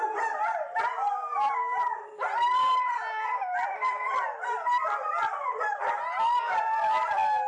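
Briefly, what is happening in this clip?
Three dogs howling together in a chorus, several wavering howls overlapping at once.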